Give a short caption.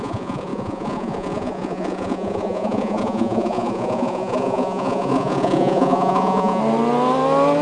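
Sport motorcycle engines accelerating, their pitch climbing slowly and steadily.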